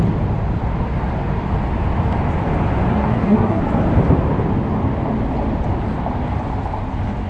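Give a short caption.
Steady low rumble and hiss of wind buffeting the microphone, mixed with road traffic noise from the bridge overhead.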